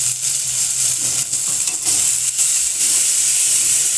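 Tomato, bay leaves and ginger–green chilli paste sizzling steadily in hot oil in a kadai, with a spatula stirring and scraping through the mixture. The sizzle grows a little louder about three seconds in.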